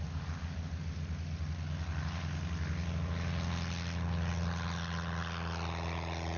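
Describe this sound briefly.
Single-engine propeller light plane, a yellow Cub-style high-wing, running at takeoff power as it rolls down the runway and lifts off.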